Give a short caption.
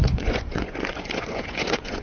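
Irregular crunching clicks and rustles of footsteps and a hand-held phone being moved, over a low rumble.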